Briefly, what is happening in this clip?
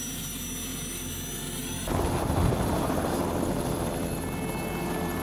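Light helicopter with a two-bladed main rotor running, its blades chopping steadily.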